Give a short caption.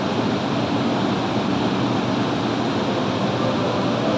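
Seibu 30000 series electric commuter train standing idle at the platform, giving a steady hum and hiss from its running on-board equipment.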